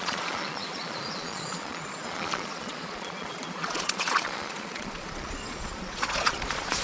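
Small mountain brook running steadily, with a few faint high chirps over it and a couple of brief louder noises, one around the middle and one near the end.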